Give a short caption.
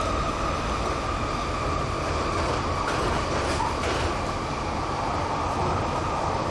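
London Underground train running, heard from inside the carriage.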